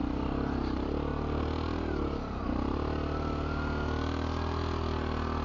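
ATV engine running steadily under way, its revs dipping briefly about two and a half seconds in and then picking back up, with a thin whine rising slightly above the engine after that.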